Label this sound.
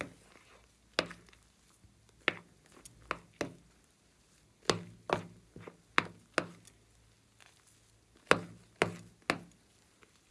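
slime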